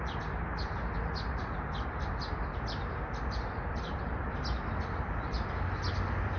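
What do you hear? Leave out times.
Small birds chirping in the trees.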